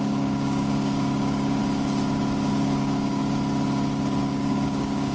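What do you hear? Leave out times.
An engine runs steadily at a constant speed.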